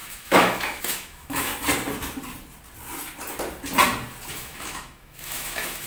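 Plastic wrapping crinkling and a cardboard box being handled, in irregular rustles with a few sharper knocks.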